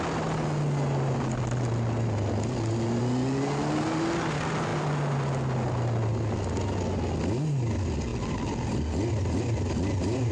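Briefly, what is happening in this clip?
Vehicle engine running on the move, its pitch falling and rising again and again with speed and gear changes, under heavy wind noise on the phone microphone.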